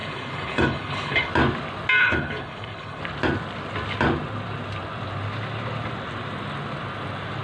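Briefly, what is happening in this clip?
A cooking spoon stirring chicken and vegetables in an aluminium pot, knocking sharply against the pot's sides several times, over a steady sizzle from the simmering food.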